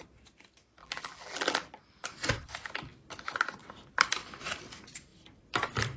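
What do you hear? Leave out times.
Clear plastic packaging and foil potion sachets crinkled and clicked by hand, in short irregular bursts of rustling with small taps.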